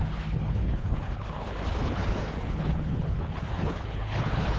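Small fishing boat's outboard motor running steadily underway, with a low steady hum under wind on the microphone and water rushing past the hull.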